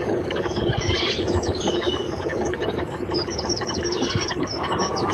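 A small songbird singing: a quick run of about ten short, high chirps from about three seconds in, with a few earlier notes. Under it is the faint, steady rolling noise of a bicycle moving along a gravel towpath.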